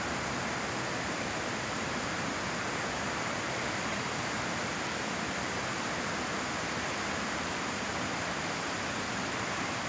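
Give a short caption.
Heavy rain falling in a steady, even hiss.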